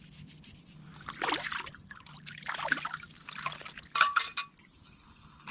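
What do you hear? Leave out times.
Water pouring and dripping.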